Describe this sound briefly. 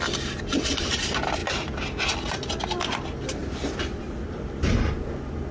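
Handling noise from a lip balm tube and its white molded packaging tray: a run of small clicks, taps and scrapes as the tube is fitted into the tray.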